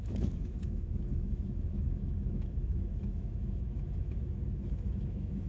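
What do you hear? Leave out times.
Steady engine and running rumble heard from inside a vehicle's cab as it drives across wet sand flats.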